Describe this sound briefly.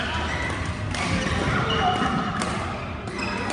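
Badminton play in a large hall: rackets striking a shuttlecock in sharp clicks, repeated throughout, with thuds of players' feet on the court.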